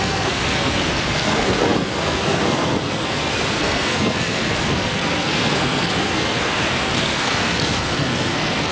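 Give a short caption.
Steady rain of a thunderstorm pouring down, with rumbles of thunder.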